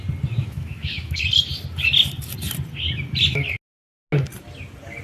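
Small birds chirping over and over, with a steady low rumble underneath. The sound cuts out for a moment about three and a half seconds in and comes back quieter.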